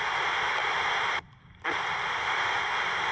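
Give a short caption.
Portable Sony AM radio hissing with steady static, used as a spirit box.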